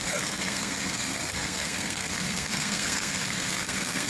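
Bamboo shoots, pork and glass noodles sizzling steadily in a hot wok, with faint ticks and scrapes as a metal spatula and fork stir them.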